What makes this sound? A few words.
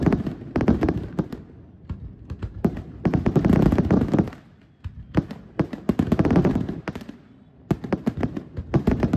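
fireworks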